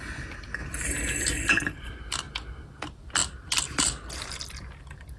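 Plastic battery hydrometer handled and its nozzle put into a car battery cell's filler hole to draw electrolyte: a scatter of small clicks and knocks, the loudest about one and a half seconds in.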